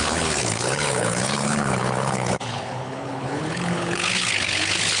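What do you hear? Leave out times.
Small hatchback wreck-race car engines revving hard on a dirt track, their pitch climbing and dropping over and over with throttle and gear changes. The sound changes abruptly at three cuts.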